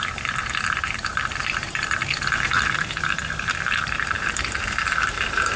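Espresso streaming from a Flair Espresso Pro 2's bottomless portafilter into a mug as the lever is pressed down: a faint, steady pouring with small drip ticks.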